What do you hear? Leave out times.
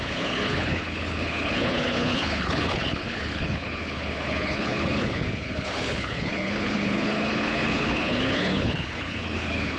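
Motorcycle engine running under way, its speed rising and falling again and again as the rider accelerates and eases off along a rough lane.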